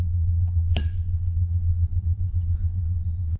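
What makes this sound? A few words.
machine rumble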